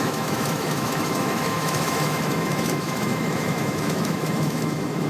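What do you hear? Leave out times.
Cessna Citation II's twin Pratt & Whitney Canada JT15D turbofans heard from the cockpit, spooling up to takeoff power with a rising whine.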